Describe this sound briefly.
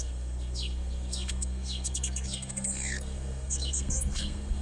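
Spotted flycatchers calling at the nest.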